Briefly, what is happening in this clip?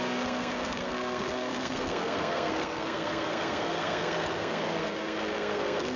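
Triumph Tiger 1200's three-cylinder engine running hard at speed, with wind rushing over the microphone.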